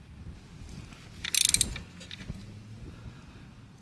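Socket ratchet clicking in one quick run of ticks about one and a half seconds in, as the handle is swung back while tightening the oil drain bolt snug.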